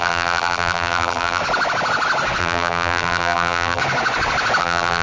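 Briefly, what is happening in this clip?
Wall of DJ horn loudspeakers blasting a harsh, distorted, siren-like sound at full volume, holding steady with no breaks.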